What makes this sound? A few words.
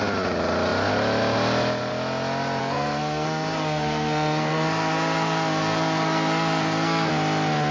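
chainsaw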